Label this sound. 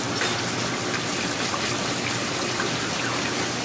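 water spray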